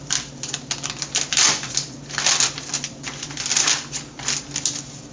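Crinkling and crackling of a sterile plastic package being torn open and handled, in irregular bursts with a sharper snap about one and a half seconds in.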